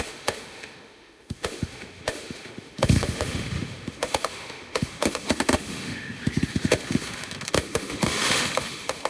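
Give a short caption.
Aerial fireworks going off.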